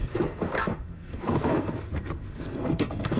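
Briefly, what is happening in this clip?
Metal aerosol spray-paint cans knocking and clinking against each other as they are rummaged through in a plastic crate and picked out, a quick run of clatters.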